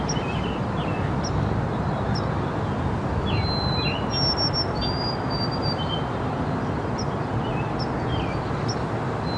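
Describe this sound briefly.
Songbirds chirping and whistling, many short calls and held notes, over a steady outdoor background hum.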